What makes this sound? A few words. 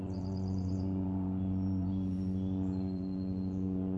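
drone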